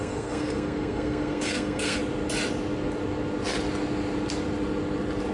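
A few short hisses from an aerosol spray can, anti-spatter coating being sprayed around the welding torch's shroud, over a steady machine hum.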